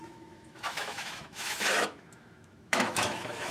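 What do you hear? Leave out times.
Metal baking sheets slid onto an oven's wire rack in several bursts of scraping and rattling metal.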